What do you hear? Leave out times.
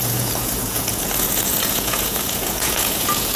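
Calamari rings and shrimp sizzling lightly in a frying pan, with scattered sharp clicks of utensils on the plate and pan.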